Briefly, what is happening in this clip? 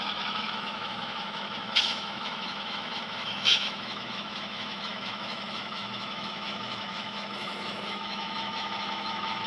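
Tsunami 2 sound decoder in an HO scale GP7 model locomotive playing diesel prime mover sound through its small speaker.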